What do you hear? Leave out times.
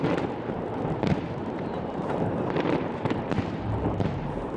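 Fireworks going off.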